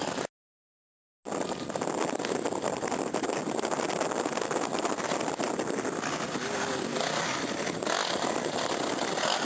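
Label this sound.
dirt bike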